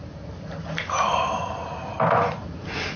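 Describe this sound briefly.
Crockery being handled: a few clinks and knocks.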